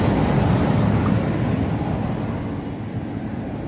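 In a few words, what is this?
road traffic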